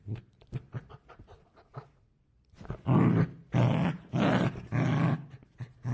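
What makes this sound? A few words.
dog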